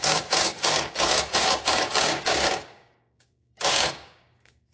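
A cordless DeWalt impact tool hammering at a rust-seized 12 mm undertray bolt in a fast stuttering run, about four bursts a second, then two separate short bursts near the end as the bolt is worked back and forth.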